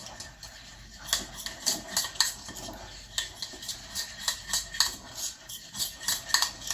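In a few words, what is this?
spoon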